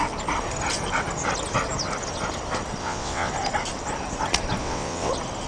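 A working drug-detection dog panting quickly and evenly, with footsteps on concrete.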